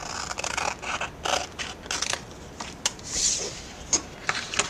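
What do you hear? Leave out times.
Scissors (transfer trimmers) cutting through a stencil transfer sheet.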